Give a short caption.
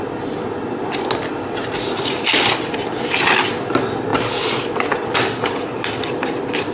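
Paper, cardboard and plastic packaging being handled.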